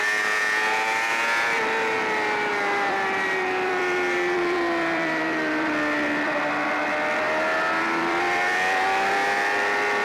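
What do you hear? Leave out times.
Sport motorcycle engine running hard at high revs, recorded from a camera mounted on the bike. The engine note rises and falls slowly as the rider works the throttle through long corners.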